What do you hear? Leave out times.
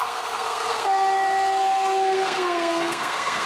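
An electric train approaching and passing at speed.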